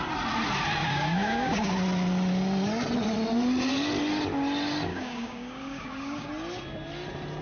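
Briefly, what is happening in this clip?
Two drift cars sliding sideways in tandem, their engines revving up and down with the throttle while the rear tyres squeal and hiss.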